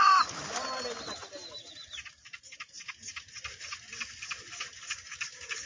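A flock of pigeons being driven up into flight. It opens with a loud, shrill, wavering human call that dies away by about one and a half seconds in, followed by a scatter of quick sharp flaps and clicks from the birds' wings.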